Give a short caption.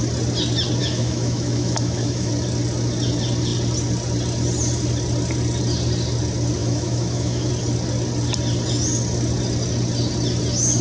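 Scattered short bird chirps over a steady low hum.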